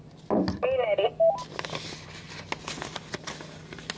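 A handheld two-way radio is set down on a wooden table with a knock, then gives a brief wavering chirp and a short beep. After that come the soft rustles and ticks of paper being creased and folded.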